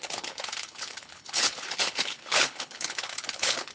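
A trading-card pack's wrapper being torn open and crinkled by hand, an irregular crackling with several louder rips, then the cards sliding out.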